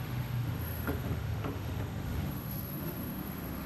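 A machine runs with a steady low hum. Two small clicks come about a second and one and a half seconds in.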